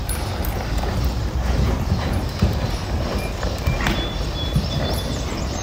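A horse's hoofbeats on the soft sand footing of an indoor arena: dull, irregular thuds as it moves, with one sharper click about four seconds in.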